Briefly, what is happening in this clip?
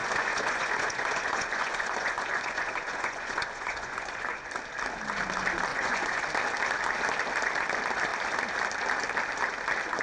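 Large audience applauding steadily.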